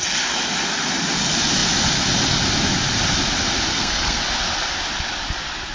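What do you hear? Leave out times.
Jeep Wrangler Rubicon driving through a muddy water hole, its tyres churning and splashing the water over the sound of its engine.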